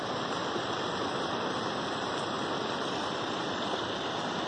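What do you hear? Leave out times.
Steady rushing noise of water.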